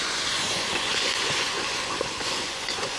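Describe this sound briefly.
Sauce and vegetables sizzling and steaming in a wok over a wood fire as they are stirred with a wooden spatula, a steady hiss broken by a few sharp clicks. The sauce is reducing down toward a thick, caramel-like consistency.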